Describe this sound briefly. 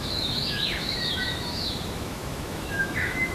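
Several birds singing.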